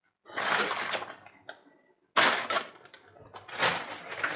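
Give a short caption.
Kitchen tap running into a stainless steel sink while a bunch of fresh dill is rinsed under it by hand.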